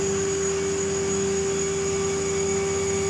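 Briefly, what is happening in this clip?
Align T-REX 500 electric RC helicopter hovering: a steady whine at one unchanging pitch over a constant whir.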